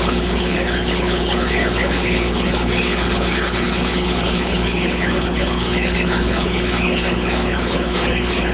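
A pad of 0000 steel wool rubbing finish restorer into a lacquered wood radio cabinet top, stroke after stroke. The strokes settle into an even back-and-forth of about three to four a second near the end.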